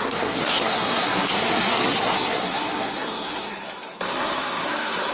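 Steady rush of a creek's running water. It fades slightly and then comes back abruptly about four seconds in, with a few faint clicks.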